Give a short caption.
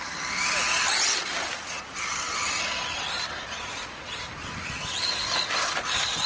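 Radio-controlled rally car driving on a dirt course.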